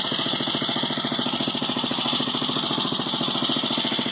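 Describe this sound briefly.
Go-kart's small engine idling steadily, with a fast, even firing beat.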